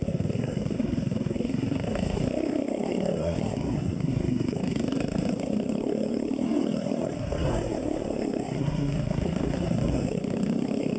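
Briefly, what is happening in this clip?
Dirt-bike engine running, heard from the bike itself.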